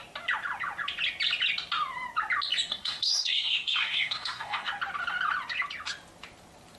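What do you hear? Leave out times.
Several budgerigars chirping and chattering in quick, overlapping bouts.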